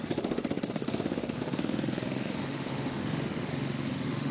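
Small engine running close by: a rapid, steady chugging for about the first two seconds that settles into a smoother steady hum.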